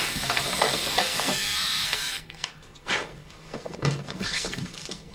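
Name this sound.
buzz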